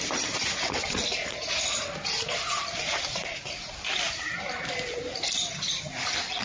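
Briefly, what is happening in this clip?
Tangled thin wire being handled and pulled on a dirt floor, making faint scattered clicks and scrapes.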